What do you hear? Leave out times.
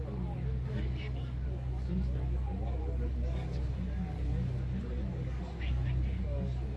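Tour boat's engine running with a steady low hum under passengers' chatter.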